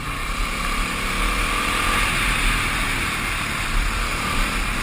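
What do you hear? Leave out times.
Kawasaki KLX 250 single-cylinder four-stroke dirt bike engine running under way, its note rising and falling with the throttle, under a steady rush of wind and road noise on the microphone.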